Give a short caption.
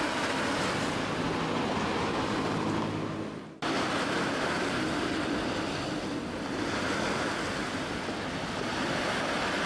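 Waves washing on the shore, with wind buffeting the microphone.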